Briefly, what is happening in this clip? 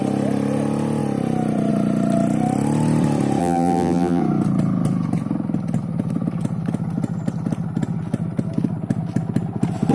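Motorcycle engine running.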